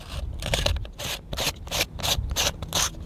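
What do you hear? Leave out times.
Dead Air Mask .22 suppressor being screwed together by hand: the stainless steel cap's threads rasp against the titanium tube in quick repeated twists.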